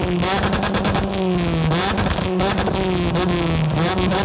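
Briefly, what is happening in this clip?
Exhaust of a K20-swapped Honda Civic EG hatchback, its Honda K20 four-cylinder revved up and held high.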